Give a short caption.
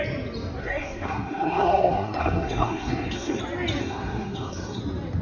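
Basketball being dribbled on a hardwood gym floor amid the shouting voices of players and spectators, echoing in the gymnasium.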